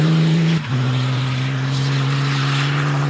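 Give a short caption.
Rally car engine accelerating hard through the gears on a gravel stage: each gear's rising pitch is cut short by a quick upshift. It comes first at a distance.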